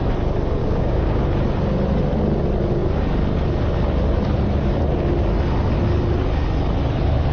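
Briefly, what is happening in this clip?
Helicopter hovering at close range, its rotor and turbine engines running loud and steady throughout.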